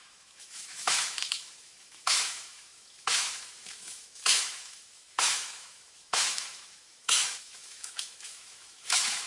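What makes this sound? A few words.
chopping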